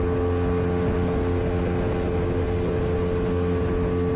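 Outboard motor of a small open boat running loud and steady at constant throttle while the boat is underway at speed.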